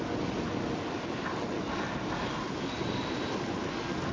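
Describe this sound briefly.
Caterpillar 735 articulated dump truck's diesel engine running loud and steady as it drives past loaded with rock.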